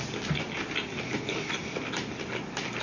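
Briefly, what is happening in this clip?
Close-miked chewing: small, irregular wet clicks and smacks from a mouthful of food being chewed.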